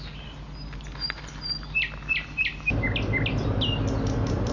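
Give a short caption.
Songbirds chirping and calling at dawn.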